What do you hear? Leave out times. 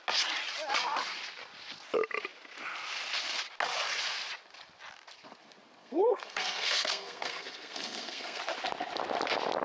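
Snowboards scraping and sliding over packed snow in uneven rushing bursts with sharp clicks, mixed with wind on the microphone.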